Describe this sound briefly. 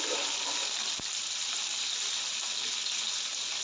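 Fish steaks shallow-frying in oil in a nonstick pan.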